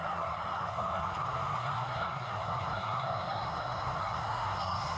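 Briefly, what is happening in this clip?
Jet engines of an Allegiant Air Airbus A320 running steadily as the airliner rolls along the runway.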